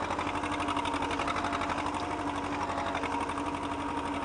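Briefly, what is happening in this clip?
Władimirec T-25 tractor's two-cylinder air-cooled diesel running steadily at working speed while ploughing stubble.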